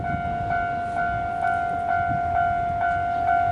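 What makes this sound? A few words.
level crossing bell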